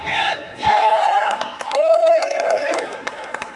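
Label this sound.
sneaker squeaks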